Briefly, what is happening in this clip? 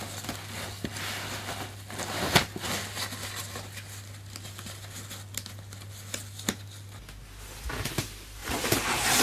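Nylon backpack fabric and stuff sacks rustling and crinkling in irregular swishes as gear is packed into the pack by hand.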